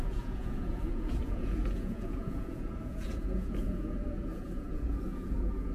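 Seoul subway rumble: a steady low rumble with a faint steady whine above it and a few light ticks midway.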